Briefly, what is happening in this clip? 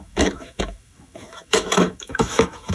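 VHS cassette and its plastic clamshell case being handled on a wooden table: a string of sharp plastic clicks and knocks as the case is opened and the tape taken out and set down.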